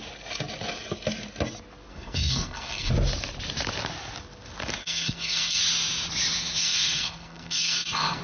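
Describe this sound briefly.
Rhinoceros beetles hissing when disturbed.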